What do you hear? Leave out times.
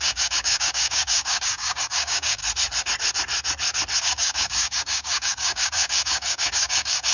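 Sandpaper rubbed by hand back and forth along the rusty steel blade of an antique pocket knife, in quick, even strokes.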